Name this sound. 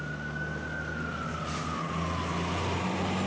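siren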